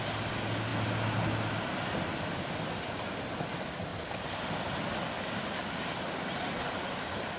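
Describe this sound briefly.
Small waves breaking and washing onto the shore, the surf swelling and easing in turn.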